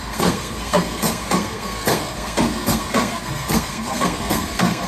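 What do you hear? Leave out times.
Jazz drum kit played softly, with crisp, uneven strikes on drums and cymbals and an upright bass faint underneath. The clarinet is out: this is the drums-and-bass break of a clarinet trio's tune.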